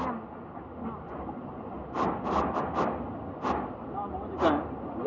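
Steady rushing of a muddy river flowing over and between rocks, with several short, sharp noises over it.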